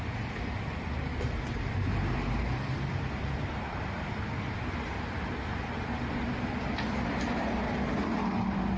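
Road traffic noise: cars running steadily on the roadway, with one vehicle's hum growing louder as it approaches and passes in the second half.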